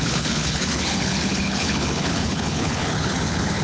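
Highway traffic passing close by: cars, a pickup and heavy trucks driving past with a continuous engine and tyre rumble.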